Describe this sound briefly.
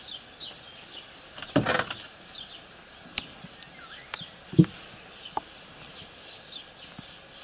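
Small birds chirping and twittering throughout, with a few scattered soft knocks and bumps.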